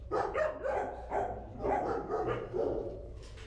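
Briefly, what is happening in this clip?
Dogs barking in a shelter kennel block, barks overlapping almost without a break, over a low steady hum.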